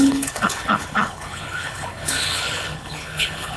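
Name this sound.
duck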